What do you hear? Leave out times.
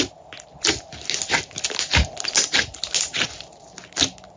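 Glossy slime being stretched, pressed and kneaded by hand, giving irregular sticky pops and clicks in quick clusters.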